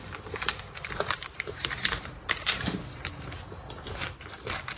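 Plastic vacuum-sealer bag crinkling and rustling as it is handled and smoothed by hand, with irregular small clicks and taps.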